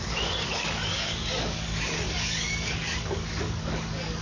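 Electric RC cars' motors whining, rising and falling in pitch as they speed up and slow down, loudest about a second in, over a steady low hum.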